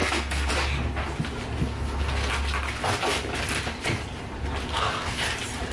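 Duct tape being ripped and peeled off clothing in short tearing, crackling bursts, strongest just after the start and about three seconds in. A low steady hum runs under the first half.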